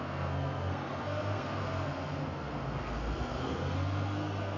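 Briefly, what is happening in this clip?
Wheel loader's diesel engine running throughout.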